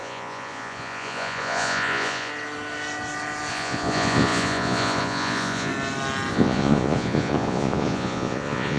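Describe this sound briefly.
Engine and propeller of a radio-controlled Ultimate aerobatic model plane flying overhead, its pitch rising and falling with passes and throttle changes.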